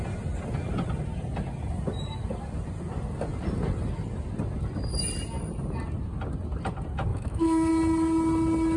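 Freight train rolling past, with a steady low rumble of steel wheels on rail and a brief high wheel squeal about halfway through. Near the end a train horn starts and holds one steady note.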